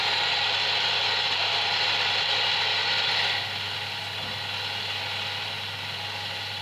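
Steady hiss from projected film-clip playback through the sound system, over a low electrical hum. The hiss drops sharply about three and a half seconds in, when the projected clip changes, and then keeps fading.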